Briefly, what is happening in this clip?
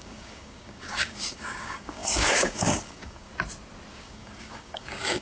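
Pencil scratching on wooden boards and a thin wooden slat scraping and tapping against the board edges while the board ends are marked out. A few short scratches and taps.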